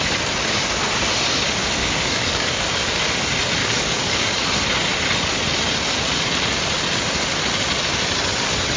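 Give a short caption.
Nozzle of a COMMANDO dry ice blasting machine hissing steadily as it blasts dry ice in compressed air to strip asphalt buildup from paving equipment.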